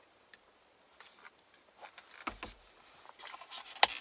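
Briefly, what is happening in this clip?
Handling noise from a paper drink cup and its clear plastic lid being put down: soft rustling and small clicks.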